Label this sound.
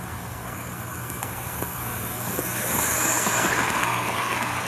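model train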